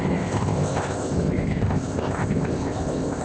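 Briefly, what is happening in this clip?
Steady rumble of a vehicle driving at speed, with wind buffeting the microphone; a faint high whine sits above it for stretches.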